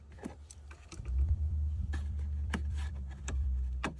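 Plastic clicks and knocks from a Ford Bronco's roll-bar speaker trim cover being worked forward off its clips. A low rumble comes in about a second in and fades near the end.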